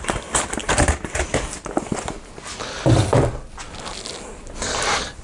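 Cardboard boxes and plastic packaging being handled: rustling, crinkling and small taps, with a brief louder bump a little past halfway.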